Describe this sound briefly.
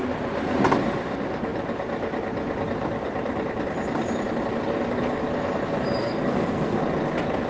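Scania CN113ALB articulated city bus heard from inside the cabin: its diesel engine winds down in pitch as the bus slows to a stop.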